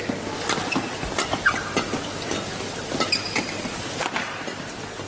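Badminton racket strokes on a shuttlecock during a fast rally, sharp hits about once a second, with brief squeaks of players' shoes on the court mat.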